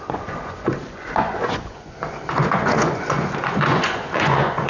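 Steel roller chains of a slide-out mechanism clinking and rattling as they are handled and set onto the motor gearbox's sprockets: an irregular run of sharp clicks and clatters with brief scrapes, busiest and loudest in the second half.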